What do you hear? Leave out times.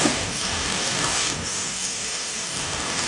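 Sheet-metal laser cutter cutting 2 mm aluminium.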